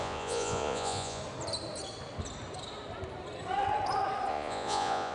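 Gymnasium crowd murmur and voices echoing in a large hall, with a basketball bouncing on the hardwood court now and then.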